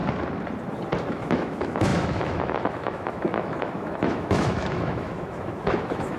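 Aerial firework shells bursting in the sky: a string of sharp bangs, roughly one every second or so, over continuous crackling.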